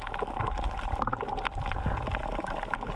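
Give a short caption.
Muffled underwater sound picked up by a camera below the surface.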